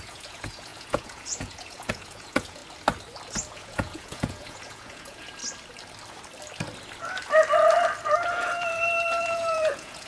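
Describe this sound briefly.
A bamboo pole jabbed repeatedly into the soil to dig a planting hole.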